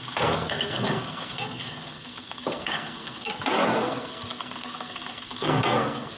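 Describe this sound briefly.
Steel knife sawing through seared venison backstrap and scraping on a ceramic plate, with fork tines tapping the plate: a series of short scrapes and clicks over a steady hiss.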